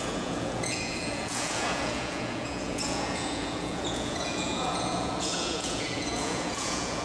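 Badminton play in a large hall: sharp racket strikes on shuttlecocks and short squeaks of shoes on the court floor, over a steady hall hum.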